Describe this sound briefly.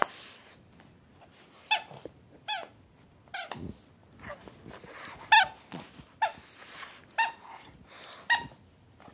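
Squeaker in a plush dog toy squeaking over and over as a pug bites and tugs on it.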